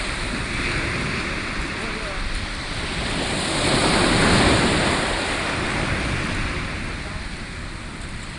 內埤灣海濱公園, Su'ao Township - the waves
At the beach, Sound of the waves
Suao Township, Yilan County, Taiwan, 28 July 2014, 15:23